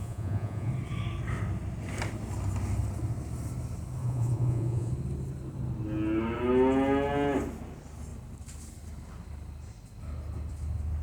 Sound effects > Animals
Livestock - Various; Pig, Cow, Goat, and Sheep
Various livestock vocalizing; 2nd to last bleat is a goat, and the very last bleat is a sheep; recorded with an LG Stylus 2022.